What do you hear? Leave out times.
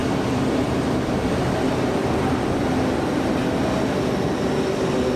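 Passenger train moving through the station, with a steady rumble and motor hum.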